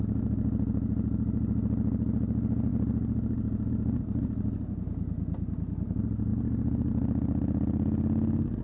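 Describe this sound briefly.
Triumph Scrambler 1200 XC's parallel-twin engine running under way at low speed. Its pitch rises as it pulls and drops as the throttle closes, and this repeats several times.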